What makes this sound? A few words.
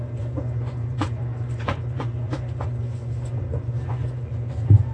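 hand tools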